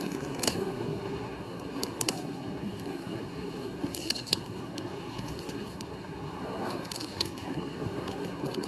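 Steel forceps prying gooseneck barnacles off a rock: a handful of sharp clicks and crunches of shell, a second or two apart, over a steady low background rush.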